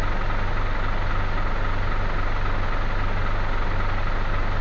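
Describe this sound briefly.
Hino truck's diesel engine idling steadily, heard from inside the cab as an even low hum.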